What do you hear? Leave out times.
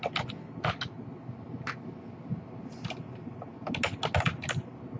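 Typing on a computer keyboard: quick runs of keystroke clicks in several short bursts, with pauses between them.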